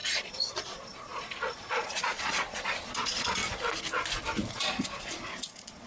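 Two dogs panting and sniffing at each other up close: a quick run of short breathy noises that stops about five and a half seconds in.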